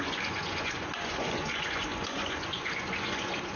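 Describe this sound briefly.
Chicken feet in masala frying and sizzling in a metal pot, with scattered clinks of stirring against the pot.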